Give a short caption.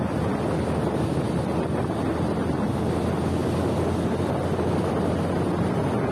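Wind buffeting the phone's microphone while riding a two-wheeler at speed, a steady loud rush with road and engine noise underneath.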